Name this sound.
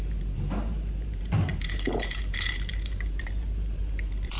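ice cubes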